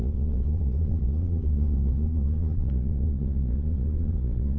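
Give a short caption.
Carbureted Mopar engine held at a steady raised RPM, a little over 2,000 on the tach, at stage RPM for a vacuum reading.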